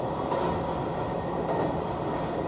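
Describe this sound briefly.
Hisatsu Orange Railway train running along the line, heard from inside the car.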